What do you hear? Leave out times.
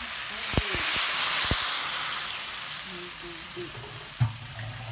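Fried tanigue pieces sizzling in a hot pot.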